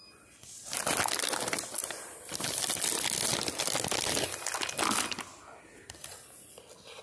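Thin clear plastic packaging bag crinkling and crackling as it is handled, for about four seconds starting about a second in.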